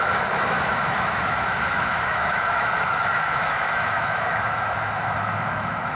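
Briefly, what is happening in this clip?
Passenger train's wheels rolling on the rails as it moves away, fading steadily.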